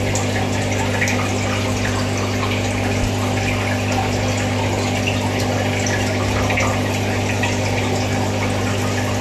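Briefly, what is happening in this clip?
Steady water trickling and bubbling in an aquarium, with a low steady hum and faint scattered ticks.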